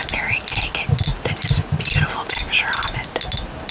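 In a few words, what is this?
fingernail tapping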